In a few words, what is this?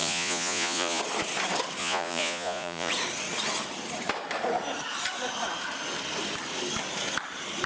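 RC truck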